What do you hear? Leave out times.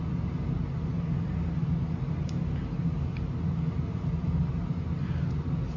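A steady low hum fills the room.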